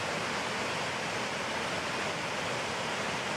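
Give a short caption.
Waterfall pouring steadily: an even, unbroken rush of falling water.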